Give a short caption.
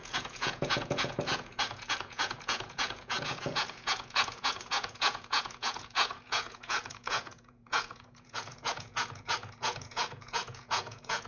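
Screwdriver driving screws into the plastic handle of a miter saw: a long run of rapid, even clicks, broken by a few short pauses as each screw is finished.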